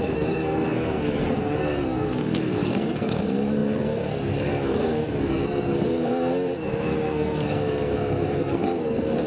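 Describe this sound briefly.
Honda CR250 two-stroke dirt bike engine running on a trail ride, its pitch rising and falling with the throttle.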